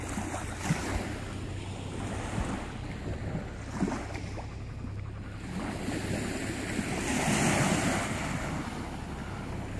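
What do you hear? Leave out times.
Small waves breaking and washing up a pebble beach, with wind on the microphone.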